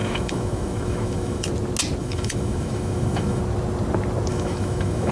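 Unloaded double-action revolver being dry-fired: sharp metallic clicks of the trigger pull and hammer fall on an empty chamber. Three clicks come close together about two seconds in, the middle one loudest, with fainter ticks later, over a faint steady hum.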